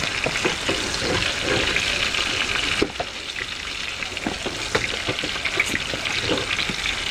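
Potato and pointed gourd pieces sizzling in hot oil in a non-stick pan while a slotted spatula scrapes and lifts them out, with scattered light knocks of the spatula against the pan. The sizzle eases a little about three seconds in.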